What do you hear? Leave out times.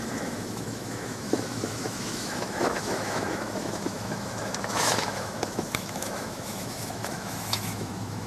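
Steady rushing of river water at a dam, a constant even wash of noise.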